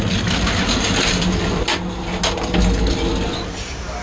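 Door latch and door on an Amtrak Superliner train clicking and clanking as they are worked by hand: several sharp knocks over the steady rumble of the moving train. The sound drops away just before the end.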